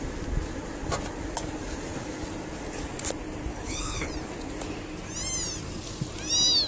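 Newborn kittens, a few hours old, mewing: three short high-pitched cries that rise and fall in pitch, about four seconds in, at five and a half, and the loudest near the end. A few sharp clicks come in the first few seconds.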